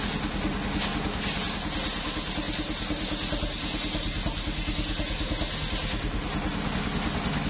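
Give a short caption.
Homemade truck-mounted circular sawmill running steadily, its engine giving a fast low pulse, while the large blade rips a long wooden board lengthwise.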